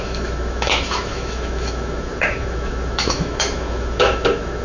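A spoon tapping and scraping against the rim of a food processor bowl as sticky tahini is worked off it into the bowl: about half a dozen sharp, separate clicks spread out.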